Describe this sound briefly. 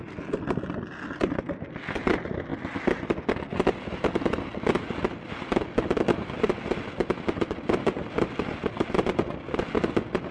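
Fireworks finale: many aerial shells bursting in a dense, continuous barrage of rapid bangs and crackles with no break, starting suddenly.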